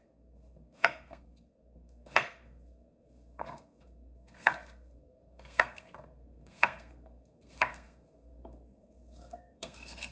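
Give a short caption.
Chef's knife chopping a Korean zucchini on a wooden cutting board.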